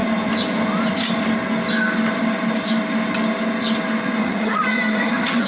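Chain swing carousel running with a steady hum, and short high squeaks now and then, with a cluster of them about four and a half seconds in.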